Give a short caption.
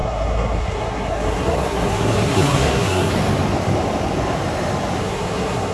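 Keikyu electric train running past.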